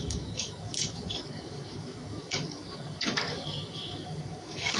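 Scattered faint clicks and taps from handling a plastic bottle of Frooti: the cap twisted open and the bottle set down, with a sharper tap about halfway through and the loudest one near the end.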